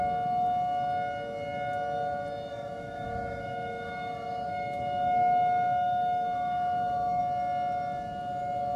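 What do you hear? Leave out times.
Outdoor warning siren sounding a steady chord of tones that holds its pitch while its loudness slowly swells and fades.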